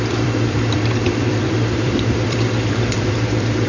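A pot of harees, cracked wheat in milk and laban, bubbling on the heat, with small scattered pops and one sharper pop about three seconds in, over a steady low hum.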